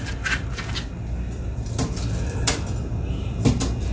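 A few light, scattered taps of a kitchen knife slicing onion on a plastic cutting board, then onion slices being set down in a foil-lined pan.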